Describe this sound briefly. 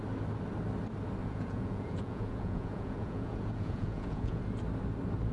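Honda N-BOX Custom kei car cruising at steady highway speed, heard from inside the cabin: the 660 cc intercooled turbo engine hums low and even under steady road and tyre noise.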